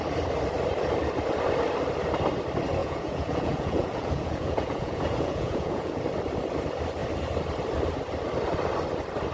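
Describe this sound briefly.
Moving passenger train heard from beside the coach: a steady rumble of the wheels on the rails, with rapid clickety-clack over rail joints and a few sharper knocks as the coach runs through the station at speed without stopping.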